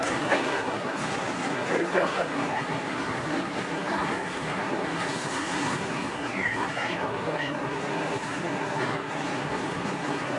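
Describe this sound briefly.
Passenger ferry's engine running with a steady drone, mixed with wind on the microphone and water rushing past the hull, under the chatter of passengers on deck.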